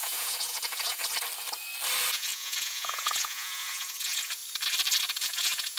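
Electric hand mixer running, its twin beaters whisking cold milk and whipped-cream powder in a plastic bowl as the mixture whips up into thick cream. It switches on just after the start and runs steadily.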